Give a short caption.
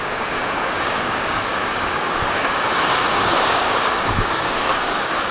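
Surf washing and small waves breaking in the shallows.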